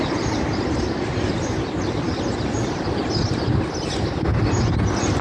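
Outdoor ambience: steady background noise with faint bird chirps, and some low rumbling swells in the second half.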